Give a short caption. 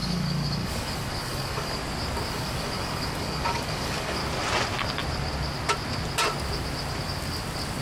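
Insects trilling steadily at a high pitch, with a few light clicks of snail shells being set down on a wire grill.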